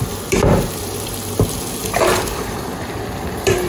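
Raw chicken pieces going from a steel bowl into a hot non-stick wok of frying curry paste: four sharp knocks and thuds, the loudest about half a second in, over a steady sizzle.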